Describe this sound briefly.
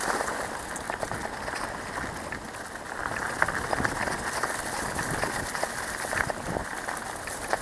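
Mountain bike tyres rolling over a dirt trail strewn with dry leaves: a steady crackling rush dotted with many small clicks and rattles.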